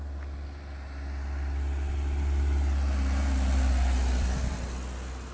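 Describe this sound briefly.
A Citroën Berlingo van driving past at close range.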